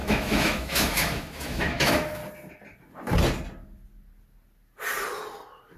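Scuffing and rustling of a removed window air-conditioner unit being handled and carried. About three seconds in there is a single heavy thump, the loudest sound, and a shorter rustle follows about four and a half seconds in.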